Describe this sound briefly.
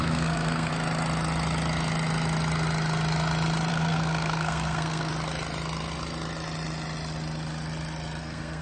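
Wards farm tractor engine pulling a sled of concrete blocks.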